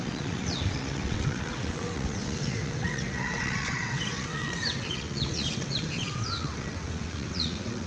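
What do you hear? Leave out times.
Birds calling.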